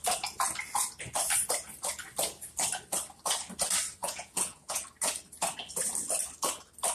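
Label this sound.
dog drinking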